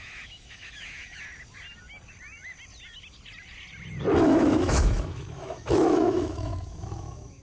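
A lion roars twice, two loud, deep calls about a second and a half each, starting about three and a half seconds in. Before them birds chirp faintly.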